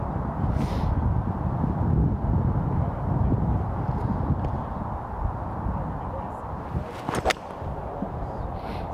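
A golf iron striking a ball once, a single sharp, crisp click near the end, from a solidly struck shot, a good strike. It sits over a steady low outdoor rumble.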